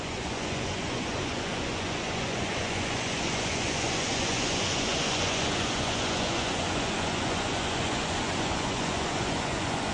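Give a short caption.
Steady rush of muddy runoff water streaming over loose rocks and landslide debris.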